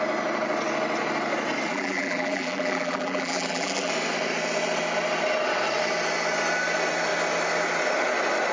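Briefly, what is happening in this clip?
Radio-controlled scale trucks driving past, with a steady running note that steps down and back up a few times, over the general din of an exhibition hall.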